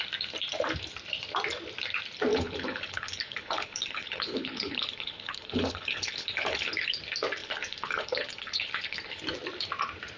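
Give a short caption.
Breaded cheese sticks frying in hot oil in a pan: a steady sizzle full of fine crackles as the coating turns golden.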